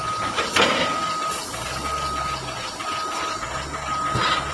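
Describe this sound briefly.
Wheel loader's diesel engine rising and falling in a regular cycle as its bucket pats down a load of stone chips in a lorry bed, with several thuds of the bucket striking the load.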